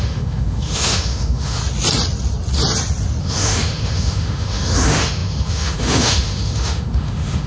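Leaf rake dragged through dry fallen leaves and grass, a scraping, rustling swish about once a second as the leaves are pulled onto a pile.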